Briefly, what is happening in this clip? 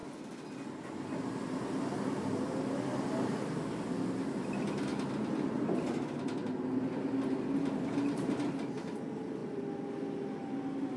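A Mercedes-Benz O405 bus's OM447H six-cylinder diesel running steadily.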